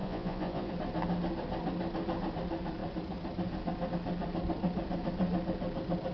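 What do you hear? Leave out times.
Narrow-gauge steam locomotive coming slowly up the line: a steady low hum.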